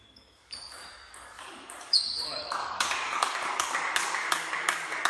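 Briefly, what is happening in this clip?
Table tennis rally.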